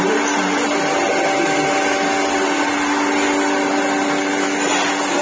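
A steady low hum made of several held tones, like an electrical appliance or mains hum. Right at the end a loud rush of wind-like noise starts to rise.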